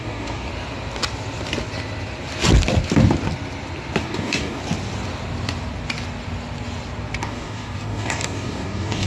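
Handling noises of canvas sneakers being put on a foot: light taps and clicks scattered throughout, with two louder thuds close together about three seconds in.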